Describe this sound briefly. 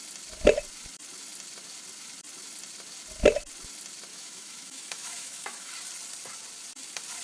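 Thick tomato-vegetable masala sizzling in a stainless steel kadai while a spatula stirs it.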